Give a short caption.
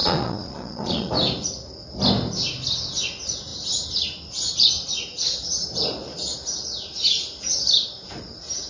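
Small birds chirping in quick, continual short notes.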